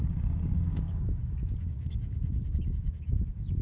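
A dog panting close by, over a steady low rumble.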